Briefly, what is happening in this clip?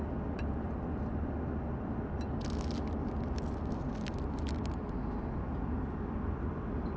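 Steady rumbling hiss of an Airbus A330-300's cabin in cruise.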